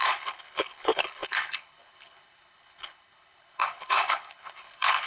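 Small screws being driven into a laptop's plastic bottom cover with a small screwdriver: short scratchy clicks and scrapes, spaced a second or more apart at first and closer together near the end.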